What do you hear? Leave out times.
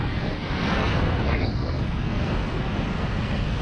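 Loud, steady wind rushing and buffeting over the microphone from the airflow of a paraglider in flight.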